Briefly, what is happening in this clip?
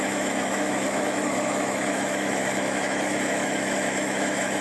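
Small petrol engine of an ARPAL branch chipper running steadily at high speed, its note shifting a few times as branches are fed through and cut.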